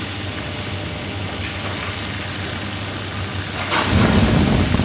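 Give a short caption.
Food sizzling in a frying pan in a working kitchen.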